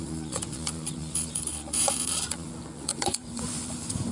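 Handling noise from a phone held in a tripod clamp: a few sharp clicks and knocks, the loudest pair about three seconds in, over a steady low hum.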